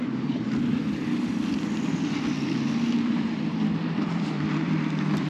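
A steady engine drone with wind noise on the microphone, cutting off abruptly near the end.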